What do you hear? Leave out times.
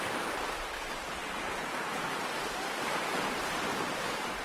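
Ocean surf.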